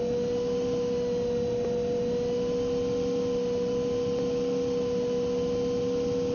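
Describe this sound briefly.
A faint, steady pure tone held at one mid pitch.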